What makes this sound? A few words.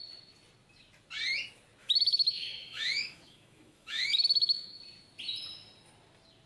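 finch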